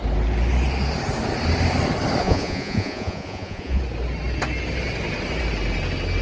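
Single-decker London bus running close by as it pulls in at the stop: a low engine rumble with road noise.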